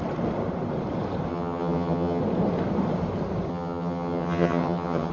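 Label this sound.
wind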